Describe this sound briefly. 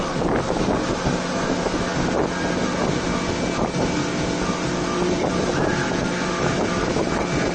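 Motorboat underway at speed: the engine's steady hum under heavy wind noise on the microphone, with irregular knocks and splashes of the hull on the water.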